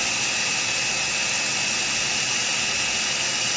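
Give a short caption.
OXO Brew conical burr coffee grinder starting with a click of its power button and running at a coarse setting.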